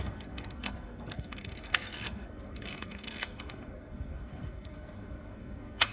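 Fujica GS645 Wide camera being operated by hand: a few small clicks and two short rasping stretches from its controls, then one sharp shutter click about five and a half seconds in.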